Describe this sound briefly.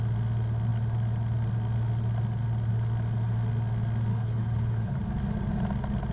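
Comco Ikarus C42B ultralight's engine and propeller droning, heard inside the open-sided cockpit with airflow noise.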